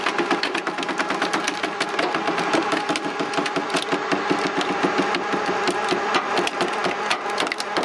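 Engine driving a homemade horizontal hydraulic log splitter, running steadily with a fast knock, while the beech log cracks and splinters as it is forced apart lengthwise.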